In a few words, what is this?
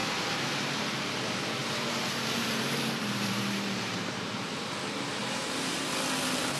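race car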